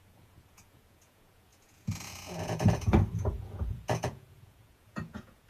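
Leather strap of a replica championship belt being picked up and handled: a sudden rustling scrape with a few soft thumps about one and a half seconds in, then a run of small clicks as a metal side plate is worked against it.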